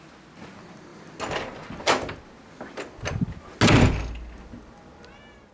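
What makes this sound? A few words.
door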